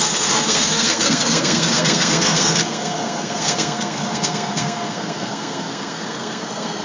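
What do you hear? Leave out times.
Large Duvant diesel engine starting.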